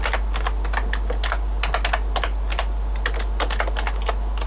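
Typing on a computer keyboard: irregular key clicks, several a second, as a line of code is entered.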